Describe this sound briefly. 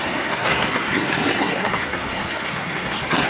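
Shallow stream water trickling and running among boulders, as a steady wash of sound.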